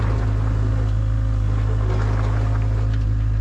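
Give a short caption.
Kubota KX057-4 mini excavator's diesel engine running at a steady speed close by.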